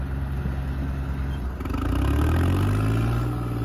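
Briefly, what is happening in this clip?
New Holland 3630 tractor's diesel engine running steadily at low speed.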